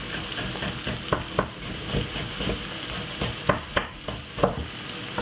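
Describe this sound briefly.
Sliced sweet peppers, onion and carrot frying in hot oil in a non-stick pan: a steady sizzle with frequent sharp crackles.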